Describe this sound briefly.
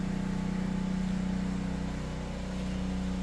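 A machine running steadily at constant speed, giving an even low hum.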